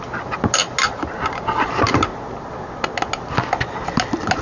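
Irregular sharp metallic clicks and taps of a hand tool on a long extension working a tight fixing bolt of a Yamaha XJ900S Diversion's carburettor-to-engine intake rubber, with a quick cluster of clicks about two seconds in.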